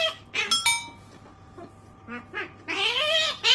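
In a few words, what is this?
otter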